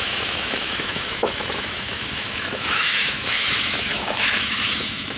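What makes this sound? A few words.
sizzling pan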